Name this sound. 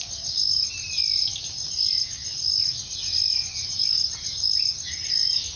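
insect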